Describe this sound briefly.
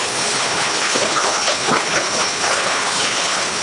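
Packaging machinery running: a steady hiss with frequent clicks and clacks.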